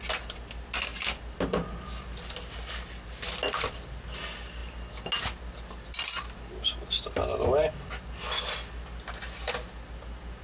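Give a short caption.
Plastic drafting triangles, a scale ruler and a pencil being picked up, moved and set down on a drafting table: scattered sharp clicks and taps, with a few short rubbing sounds of tools sliding across the paper.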